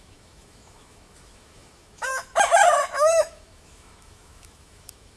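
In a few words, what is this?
rooster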